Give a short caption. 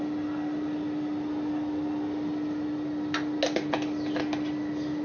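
A steady hum from a running appliance or motor holds one low pitch throughout.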